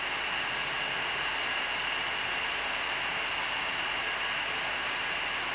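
Butt fusion welding machine running steadily while it pressurises the pipe against the heater: a constant mechanical hiss with a steady high whine.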